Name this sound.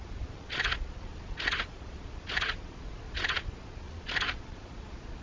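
camera shutter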